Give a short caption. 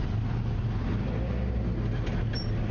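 Truck engine running as the truck drives, heard from inside the cab as a steady low rumble.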